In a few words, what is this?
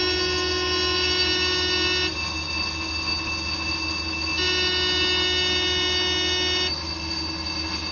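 locomotive alarm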